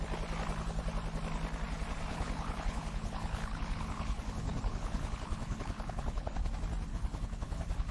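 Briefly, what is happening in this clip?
Changhe Z-10 attack helicopter in flight: a rapid, continuous rotor beat over a steady low engine drone.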